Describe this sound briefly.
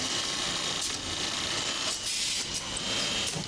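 Automatic paint brush finishing machine running: a steady mechanical whir and hum with a faint high whine, broken by frequent short clacks at uneven intervals.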